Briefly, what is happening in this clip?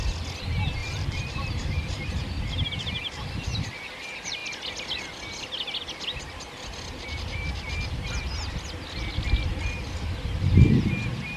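Marsh ambience.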